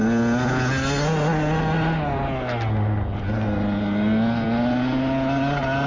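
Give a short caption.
Dirt bike engine under hard throttle, heard from on board, revving up and down several times.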